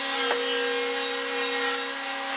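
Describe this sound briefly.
A SawStop table saw running steadily and ripping a board, its motor hum held at one pitch under the hiss of the cut.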